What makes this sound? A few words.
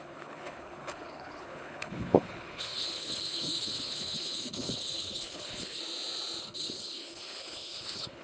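insect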